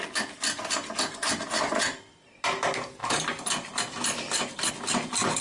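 Phillips screwdriver turning out the processor heatsink screws: a quick run of small metallic clicks and scrapes from the tip working in the screw head, with a short pause about halfway through.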